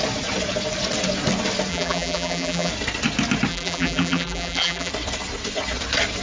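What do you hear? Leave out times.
Pots and utensils clinking and knocking amid water sounds.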